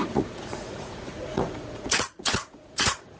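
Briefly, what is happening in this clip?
Pneumatic brad nailer firing shot after shot as it drives brads through a thin bent wooden band into pine basket staves.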